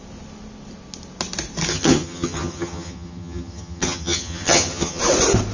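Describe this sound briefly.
Utility knife slitting the packing tape on a cardboard box and the cardboard flaps being handled and pulled open: irregular scrapes, rustles and sharp clicks and knocks, a few of them loud.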